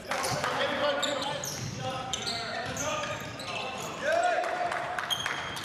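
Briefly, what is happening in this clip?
Sound of a basketball game on a gym's hardwood court: the ball bouncing, sneakers squeaking in short high chirps, and players' voices calling out.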